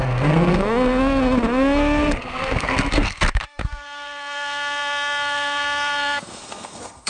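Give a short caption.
Radio-controlled model cars running in a string of short clips, their motors rising and falling in pitch with the throttle.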